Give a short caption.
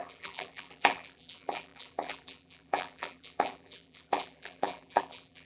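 Chef's knife chopping a habanero pepper finely on a wooden cutting board.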